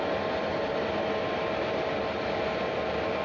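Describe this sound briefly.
Jet airliner engines running: a steady rushing noise with a few held whining tones, with no rise or fall.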